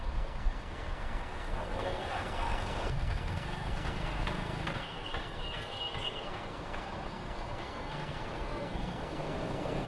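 Busy street ambience: a steady low rumble of traffic with people's voices nearby.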